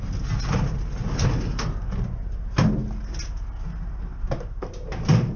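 Knocks and clatter of a gutted microwave oven being carried and set into a van's metal cargo floor, with sharp knocks about two and a half seconds in and again near the end, over a steady low rumble.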